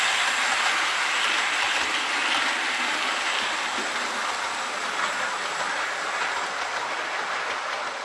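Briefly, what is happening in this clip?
Hornby Railroad LNER P2 model locomotive and four teak coaches running past on 00 gauge track.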